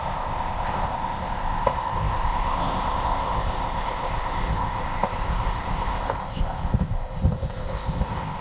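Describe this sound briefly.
Go-kart's motor running at speed, heard from on board.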